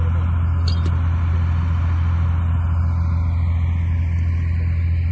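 A motor vehicle's engine running steadily, a constant low hum with no change in speed, and one short click about half a second in.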